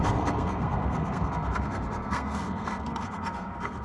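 A flat scraper blade scraping old gasket residue off the metal carburetor mounting flange of an Onan 5500 generator engine: rapid gritty scratching strokes that grow fainter near the end.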